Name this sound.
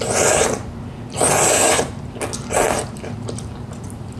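eating noodles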